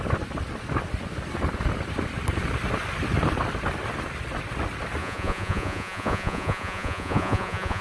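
Ocean surf breaking and washing up the beach in a steady hiss, with wind buffeting the microphone in low rumbles.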